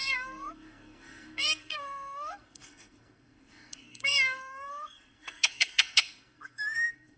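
Rose-ringed parakeet calling: three drawn-out calls that dip and then rise in pitch, then a quick run of short sharp chirps and a rising call near the end.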